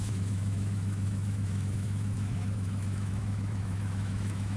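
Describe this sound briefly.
Steady low electrical hum of a kitchen appliance running.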